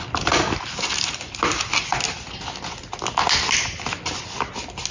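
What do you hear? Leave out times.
A used paper envelope being handled and pushed open into a small pouch shape, its paper crinkling and rustling irregularly, with a few sharper crackles.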